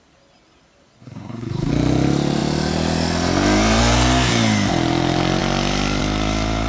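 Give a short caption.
A few faint bird chirps over quiet.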